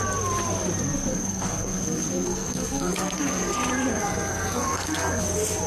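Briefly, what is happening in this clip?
Cats meowing while waiting for food.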